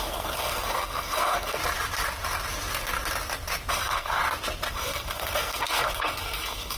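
Scissors cutting through a glossy magazine page in a series of short, irregularly spaced snips.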